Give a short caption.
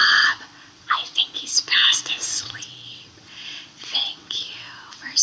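A woman whispering softly in several short phrases.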